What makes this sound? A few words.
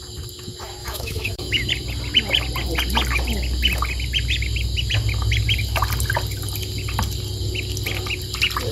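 duckling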